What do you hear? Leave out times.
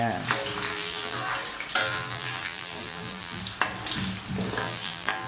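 Garlic cloves deep-frying in hot rendered chicken fat in a wok, a steady sizzle that flavours the chicken oil. A metal spatula stirs through the oil and clinks sharply against the wok a few times.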